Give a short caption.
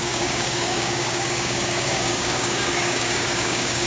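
Steady mechanical hum of the pool's water-circulation pumps running.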